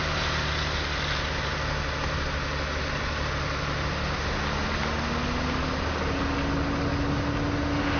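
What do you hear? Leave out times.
Pickup truck driving on a wet gravel road: engine running with tyre noise on the gravel.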